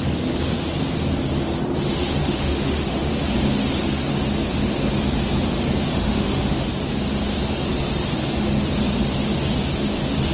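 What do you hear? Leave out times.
Paint spray gun hissing steadily as it lays on waterborne basecoat.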